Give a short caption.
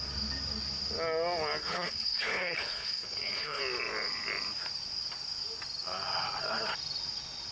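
Crickets chirping steadily in a continuous high band.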